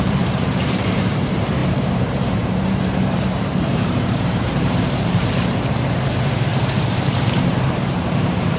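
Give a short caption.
Police patrol boats running at speed.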